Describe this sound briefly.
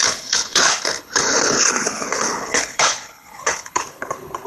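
Skateboard on a concrete skatepark: wheels rolling with a steady hiss, broken by many sharp clacks of the board striking the concrete.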